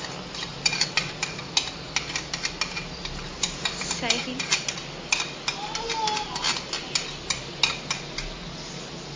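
A metal spoon stirring and scraping in a karahi of chicken cooking with yogurt and spices, clinking against the pan many times over a steady sizzle.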